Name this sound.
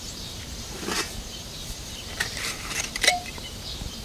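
birds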